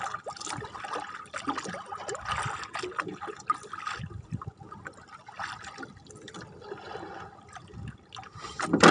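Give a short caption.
Sea water sloshing and trickling against the side of a small outrigger boat as a fishing handline is hauled in by hand over the gunwale.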